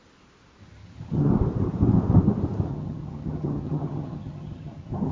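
Thunder rumbling in a rainstorm. A low rolling rumble breaks in suddenly about a second in, is loudest at first and slowly dies away, and swells again near the end, over a faint hiss of rain.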